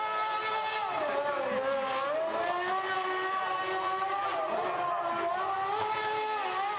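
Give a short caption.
Formula One car's high-revving V8 engine worked hard while the car spins in tyre smoke, its pitch wavering up and down.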